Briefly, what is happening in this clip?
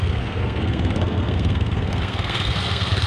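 Motorcycle riding on the open road: engine running under wind noise on the microphone.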